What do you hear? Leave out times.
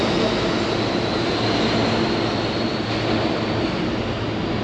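New York City subway train pulling away on the far track: a steady rumble of wheels on rail, with the traction motors' whine rising in pitch as it accelerates.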